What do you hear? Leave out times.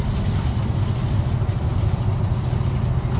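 Route bus engine humming steadily, heard from inside the bus as it drives along.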